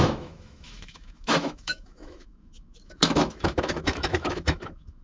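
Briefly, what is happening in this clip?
Metal knocks and clatter as a cut piece of thick-walled steel pipe is set down on the bench and the long pipe is slid into the chop saw's vise.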